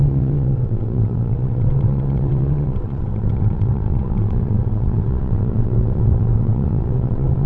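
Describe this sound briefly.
Opel Insignia 1.6 CDTI four-cylinder turbodiesel under full-throttle acceleration, heard from inside the cabin along with road rumble.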